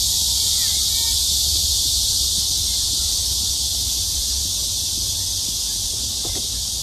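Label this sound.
cicada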